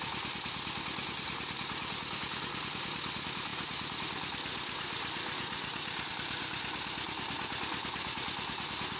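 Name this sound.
thresher engine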